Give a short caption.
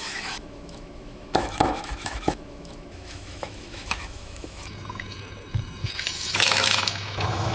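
Kitchen preparation sounds: scattered light knocks and clicks of ingredients being handled and a knife tapping on a plastic cutting board.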